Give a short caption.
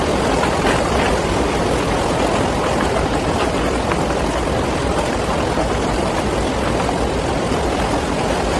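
Steady rain falling on an arched plastic-covered greenhouse roof: an even hiss.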